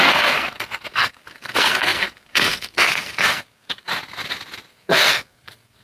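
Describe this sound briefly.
Rustling and crackling of dry leaves and branches in irregular bursts.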